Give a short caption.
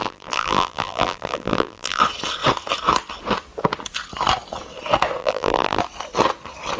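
Hard frozen ice cubes being bitten and chewed close to a clip-on microphone.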